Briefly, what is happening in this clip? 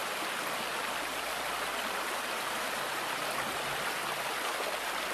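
Shallow, rocky stream rushing steadily over stones.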